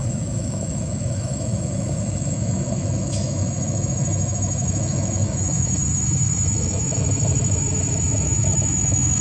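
Steady high-pitched drone of insects, with a low rumbling background noise underneath; the whole grows slowly louder toward the end.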